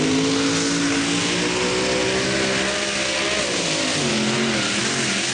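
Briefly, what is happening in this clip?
Pulling tractor's engine at full power during a pull.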